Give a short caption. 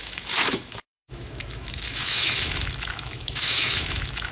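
Hands squeezing, stretching and poking slime: irregular sticky crackles, pops and squelches. Two brief gaps of silence split it into three stretches, and in the last one foam beads are pressed into the slime.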